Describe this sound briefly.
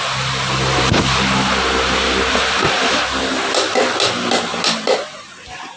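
An 18-inch Maspion industrial fan running, a steady rush of moving air.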